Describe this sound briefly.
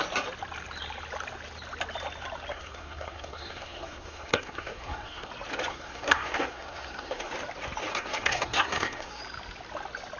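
Stream water trickling and splashing while metal pots, bowls and plates are washed in it by hand.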